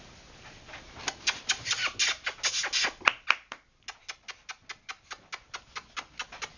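Standard Poodle puppies' claws clicking on a tile floor: a fast run of sharp clicks starting about a second in, settling into an even tapping of about four or five a second that stops shortly before the end.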